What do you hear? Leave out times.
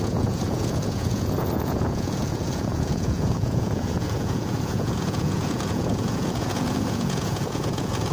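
Steady wind rush buffeting the microphone of a vehicle moving along a road, over a low rumble of the vehicle's running and its tyres on the road.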